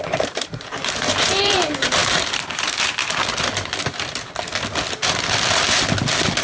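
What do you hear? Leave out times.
Tissue paper and a glossy gift bag crinkling and rustling as the paper is pulled out and a hand rummages inside.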